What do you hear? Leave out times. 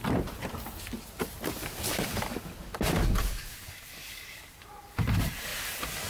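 Car door sounds: light clicks and knocks at the handle and latch.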